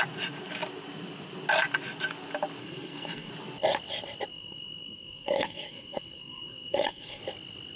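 Folding knife slicing a red onion on a wooden cutting board: a short knock of the blade on the board about every second and a half. Underneath runs a steady high trill of crickets.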